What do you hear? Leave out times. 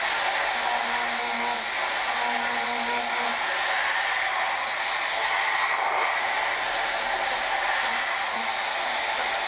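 Okuma GENOS M560-V vertical machining centre, 15,000 rpm spindle, Z-level roughing hardened S7 tool steel at 56 Rc with an end mill. A loud, steady hissing rush comes from the cut and the nozzles.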